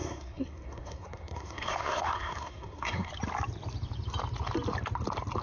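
Water poured from a bottle into a collapsible plastic dog bowl, splashing loudest about two seconds in, followed by a series of short wet clicks as a dog laps water from the bowl.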